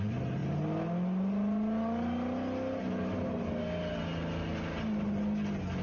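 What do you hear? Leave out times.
Lexus SC400's engine revved in several sweeps: a short rev.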